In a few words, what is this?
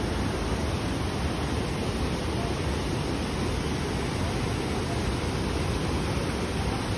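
dam spillway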